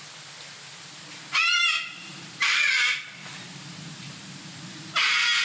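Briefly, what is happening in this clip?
White cockatoo screeching.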